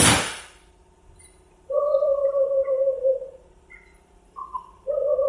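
Two loud sharp knocks of wood on wood about half a second apart, then two long, steady whistle-like tones of about a second and a half each, the second starting near the end.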